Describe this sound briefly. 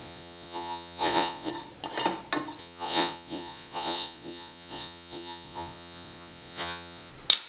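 Flat wooden spatula stirring fennel seeds as they dry-roast in a nonstick frying pan, the seeds scraping and rattling across the pan.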